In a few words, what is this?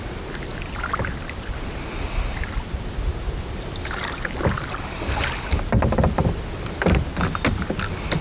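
kayak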